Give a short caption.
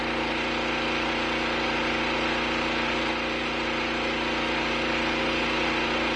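Pressure washer engine running at a steady speed while a surface cleaner is worked over a concrete driveway.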